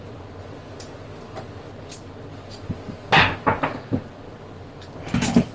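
Hard knocks and clicks of parts being handled in a workshop: one sharp knock about halfway through, a few lighter clicks after it, and a short clatter near the end.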